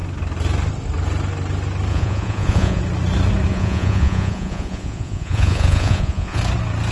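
Swaraj 963FE tractor's three-cylinder diesel engine running steadily under load as it pulls a two-bottom reversible mouldboard plough through soil. It dips briefly about four and a half seconds in, then runs a little louder.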